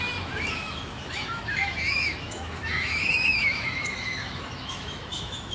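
Outdoor park ambience: a run of high, short chirping calls and whistles, one longer rising-and-falling call in the middle, over a low distant city rumble.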